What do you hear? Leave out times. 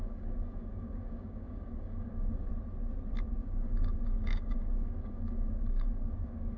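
Car driving at road speed, heard from inside the cabin: a steady low rumble of engine and tyres on the road with a faint steady hum.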